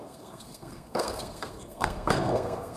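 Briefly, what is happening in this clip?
A badminton rally on a wooden gym floor: rackets strike the shuttlecock with sharp hits, and short high sneaker squeaks come now and then. Players' voices call out in between.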